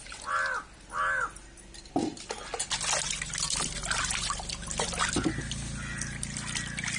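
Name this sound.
pouring water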